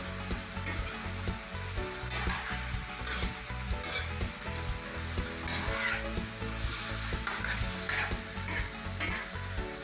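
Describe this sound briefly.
Raw chicken pieces being sautéed with ginger and onion in a stainless steel wok, sizzling steadily, while a metal spatula stirs them, scraping and clinking against the pan at irregular moments.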